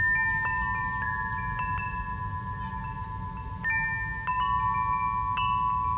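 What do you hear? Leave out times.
Wind chimes ringing: bright metallic tones struck at irregular moments, each ringing on and overlapping the next.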